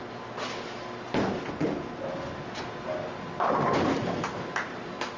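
Ten-pin bowling ball delivered down the lane: a couple of sharp thuds about a second in, then a loud clattering crash of pins about three and a half seconds in, with a few sharp clacks after it. A steady hum of bowling-alley machinery runs underneath.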